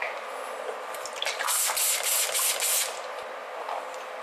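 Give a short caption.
Haircut sounds on wet hair: scattered clicks of a comb and scissor blades working through the hair.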